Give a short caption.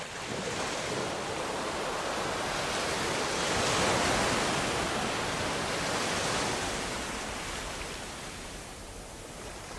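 Sea surf: waves breaking and washing in, swelling and fading in long, slow surges.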